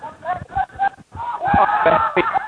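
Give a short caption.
Several voices shouting at once.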